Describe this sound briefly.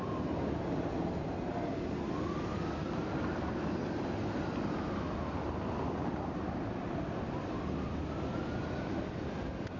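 Military helicopters, UH-60 Black Hawks and a Mil Mi-17, flying over as a loud steady rotor and turbine din.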